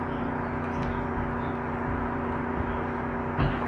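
A steady low electrical hum with an even buzzing tone, unchanging throughout, with a faint knock of handling near the end.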